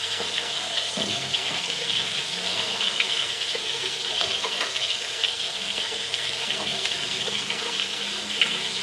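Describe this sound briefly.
Fish frying in hot oil in a wok: a steady sizzle, with a few light clinks of a metal slotted ladle against a pot.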